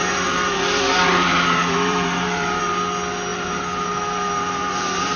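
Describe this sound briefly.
Blade mCP X BL micro collective-pitch RC helicopter in flight: its brushless motor and spinning rotors give a steady high whine over a hum that wavers slightly in pitch.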